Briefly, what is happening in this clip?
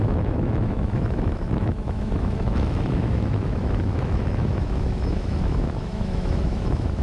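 DJI Phantom 2 quadcopter's motors and propellers buzzing steadily, heard from the camera on board, with wind on the microphone.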